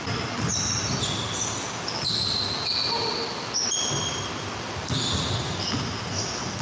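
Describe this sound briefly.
Basketball dribbled and bounced on a hardwood gym floor, with many short, high sneaker squeaks as players cut and stop, echoing in a large gym.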